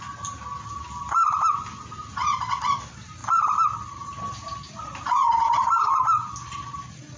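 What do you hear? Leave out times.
Zebra dove (perkutut) cooing.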